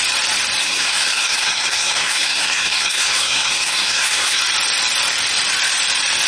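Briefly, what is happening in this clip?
Small electric gear motor and 3D-printed plastic gear train of a walking robot running steadily as its legs step along.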